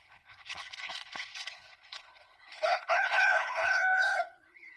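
Young albino ringneck dove fluttering its wings in quick flaps as it begs to be fed. About three seconds in there is a loud, drawn-out bird call lasting about a second and a half.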